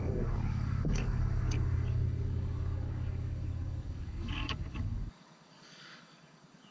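A loud, deep rumble with a few small clicks on top; the rumble cuts off suddenly about five seconds in, leaving a much quieter background.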